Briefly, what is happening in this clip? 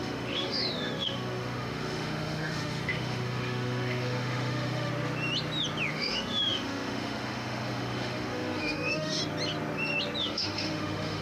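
Caged black Oriental magpie-robin (kacer hitam) singing.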